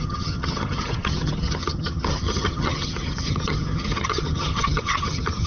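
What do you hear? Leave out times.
Small screwdriver turning a screw into a plastic toy truck's chassis: a run of light, irregular clicks and scrapes of metal against plastic, over a low rumble.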